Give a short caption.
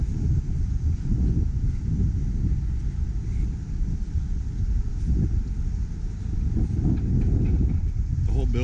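Outdoor ambience: a steady low rumble.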